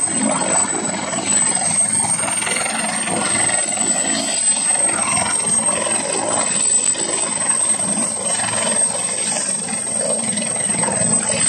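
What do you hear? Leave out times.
Military helicopter running on the ground with its rotor turning: a steady rush of rotor and engine noise under a high turbine whine that wavers slightly in pitch.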